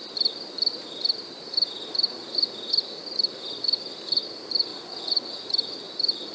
Helliwell Park, Hornby Island, British Columbia, Canada - Grasshoppers and other summer insects
Grasshoppers etc in the Helliwell meadow. Telinga stereo parabolic mic and Tascam DR680mkII recorder
BC, Canada, 9 August 2015